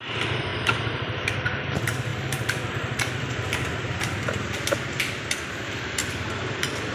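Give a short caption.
Steady low hum of a street setting with irregular sharp clicks and taps of a knife and utensils on a wooden cutting board as cassava getuk is cut and handled.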